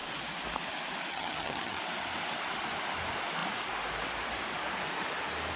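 Water of a woodland stream rushing over rocks, a steady, even rush.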